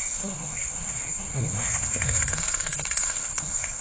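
Steady high-pitched drone of insects in the riverside vegetation, with a burst of fast, even ticking a little past halfway that lasts about a second and a half, and a brief low mumble of a man's voice.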